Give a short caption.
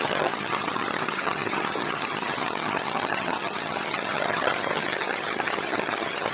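Steady rain falling on grass and leaves: an even hiss made of many small drop ticks.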